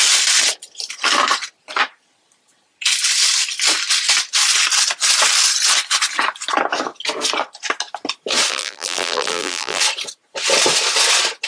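Paper packaging and a cardboard gift box being handled: crinkling and rustling in irregular bursts, with a short pause about two seconds in.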